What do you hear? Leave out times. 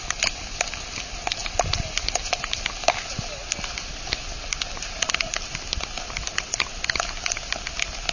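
Raindrops pattering on something close to the microphone.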